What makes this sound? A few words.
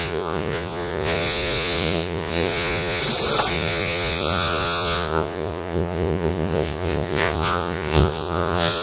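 fishing reel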